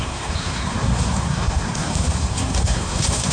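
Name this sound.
dog footsteps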